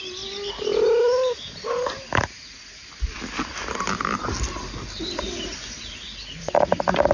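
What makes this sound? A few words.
cat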